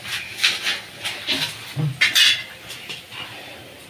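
A few short scrapes and light clinks of cookware against a non-stick frying pan full of cooked rice, the loudest a little after two seconds in, then quieter.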